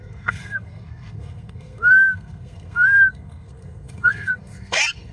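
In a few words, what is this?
parrot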